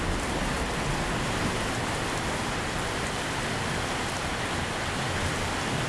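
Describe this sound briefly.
Heavy rain falling in a steady hiss.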